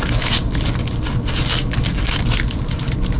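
Foil wrapper of a trading-card pack crinkling and tearing as it is pulled open by hand, in irregular crackles.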